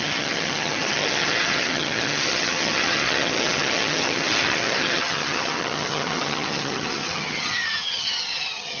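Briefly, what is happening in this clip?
AV-8B Harrier's Pegasus turbofan running at high power: a loud, steady jet roar.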